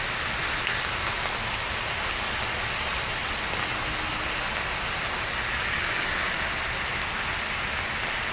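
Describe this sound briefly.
Ribeye steaks sizzling steadily on the lower-heat side of a Blackstone flat-top griddle, the slower cook before the sear.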